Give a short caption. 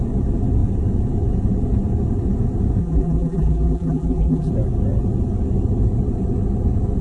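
Steady low rumble of a car idling in park, with a faint steady hum under it.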